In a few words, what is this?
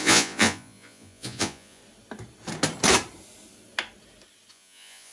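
hammer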